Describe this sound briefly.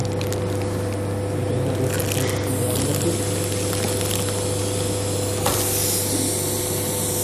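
A steady low hum with an even background hiss.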